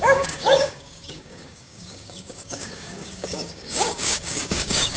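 A flat paintbrush scrubbing oil paint onto a canvas in quick, faint rasping strokes, busiest in the last second and a half.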